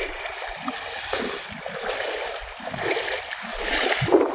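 Shallow water sloshing and lapping at the edge, with soft, irregular splashes.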